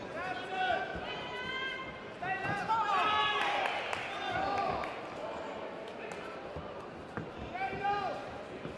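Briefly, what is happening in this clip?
Voices shouting and calling out in a large hall throughout, with repeated sharp thuds and slaps from the kickboxers' kicks, punches and footwork on the mats.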